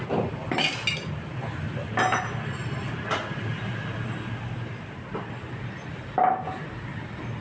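Metal clinks and knocks as a scooter is handled and worked on in a steel frame-straightening press, about half a dozen at irregular intervals, the sharpest near the end. A steady low hum runs underneath.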